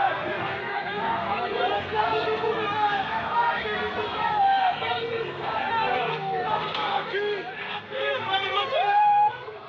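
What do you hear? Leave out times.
Crowd of protesters shouting and jeering, many raised voices overlapping without a break.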